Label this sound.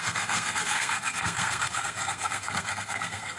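scraping tool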